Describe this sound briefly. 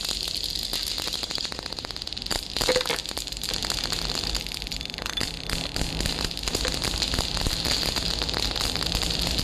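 Many glass marbles rolling across a polished stone floor with a steady rushing hiss. They click rapidly and densely against each other and against wooden blocks.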